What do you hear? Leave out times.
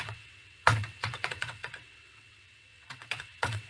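Computer keyboard typing: quick runs of keystrokes separated by short pauses, as a command is typed into a terminal.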